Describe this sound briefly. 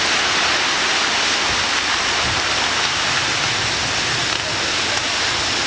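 Fire hose spraying water onto a burning fire: a steady, loud rushing hiss.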